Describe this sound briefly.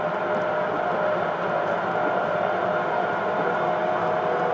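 Running noise inside a Hokuetsu Express HK100-series electric railcar, motor car MoHa HK100-6, travelling at steady speed. Wheels rumble on the rails under a steady whine from the running gear.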